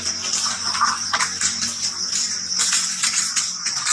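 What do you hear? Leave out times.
Steady, high-pitched buzzing of a chorus of cicadas or crickets, with scattered sharp clicks and rustles of leaves and twigs.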